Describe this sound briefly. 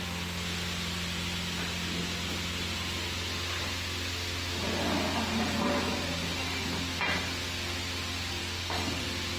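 Steady hum and hiss with a few scattered metal knocks and clinks from hands working on a manual paper cutting machine being assembled.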